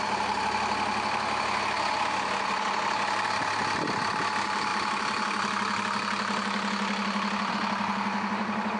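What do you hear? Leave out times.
City transit bus engine idling: a steady engine hum with a steady high whine over it.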